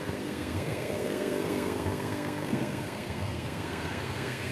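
Small motorcycle engine running close by over street traffic noise; its note is strongest in the first half and fades after about three seconds.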